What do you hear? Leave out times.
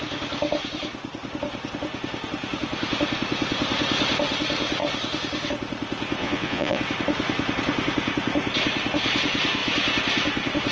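Engine-driven sawmill circular saw ripping a timber of bayur (wadang) wood lengthwise. The engine runs steadily with an even pulse, while the hiss of the blade cutting rises and falls as the timber is pushed through, with occasional clatter of wood.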